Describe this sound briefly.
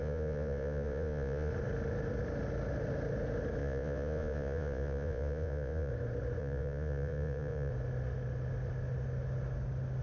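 Motorcycle engine running steadily at road speed over wind and road noise.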